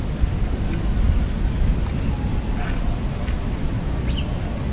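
Outdoor ambience: a low, unsteady rumble of wind on the microphone under a steady high-pitched insect drone, with a few faint chirps.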